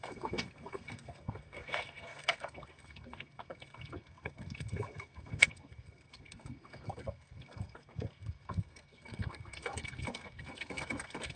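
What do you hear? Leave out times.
Live swimming crabs clicking and scraping their shells and legs against a hard plastic tub while hands rummage through them, with scattered sharp clicks and two longer stretches of rustling.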